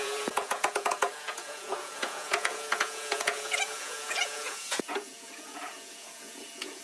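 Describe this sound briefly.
Sharp knocks and taps on wood as frame pieces are fitted.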